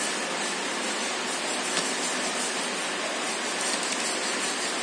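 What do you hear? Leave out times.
Steady, even hiss of background room noise with no speech, and a few faint clicks.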